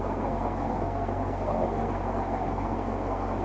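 Small river boat's motor running steadily, with water washing along the hull as the boat moves.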